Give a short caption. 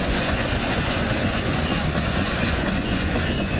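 Double-stack intermodal freight train rolling past at close range: a steady rumble and clatter of steel wheels on the rails.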